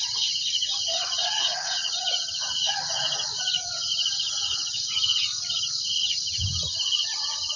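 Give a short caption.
A steady chorus of crickets, its high even chirring the loudest thing throughout.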